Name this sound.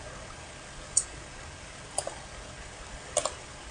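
clicks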